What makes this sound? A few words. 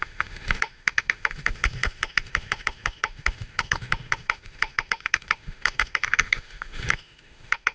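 mountain bike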